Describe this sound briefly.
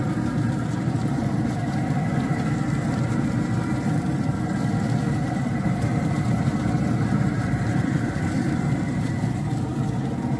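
Traeger pellet grill running, a steady mechanical hum with several held tones from its fan.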